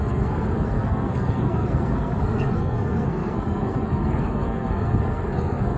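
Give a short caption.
Steady low rumble of wind buffeting a phone's microphone outdoors, with no clear events standing out.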